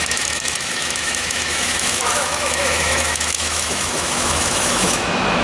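Factory-hall background noise: a steady hiss with scattered light clicks and knocks over a low hum that fades about four and a half seconds in, with voices in the background.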